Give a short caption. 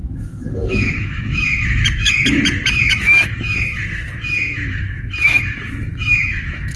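Black francolin calling.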